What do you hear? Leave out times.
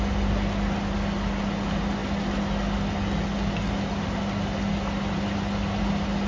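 A steady low mechanical hum over an even background hiss.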